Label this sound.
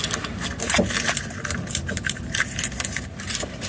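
lock cylinder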